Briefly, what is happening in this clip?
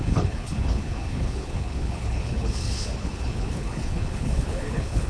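Steady rumble and faint clatter of a passenger train's coach wheels on the rails, heard from the open doorway as the train runs into a station.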